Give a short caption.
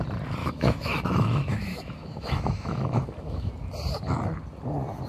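Pugs play-fighting, growling in short, irregular bursts.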